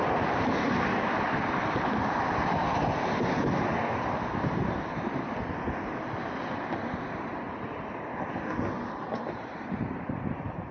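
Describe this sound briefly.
Street traffic: cars passing one after another, their tyre and engine noise swelling and fading.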